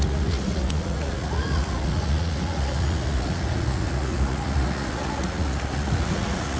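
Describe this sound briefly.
City street traffic: cars driving past on a busy multi-lane street, a steady wash of engine and tyre noise.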